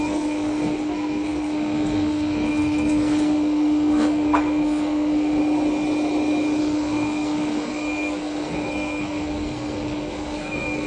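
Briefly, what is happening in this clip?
Vacuum cleaner motor running steadily, a constant even hum, with a few faint knocks of things being handled.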